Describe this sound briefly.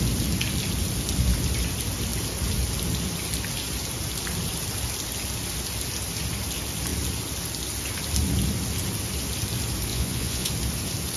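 Steady rain falling with scattered drop ticks.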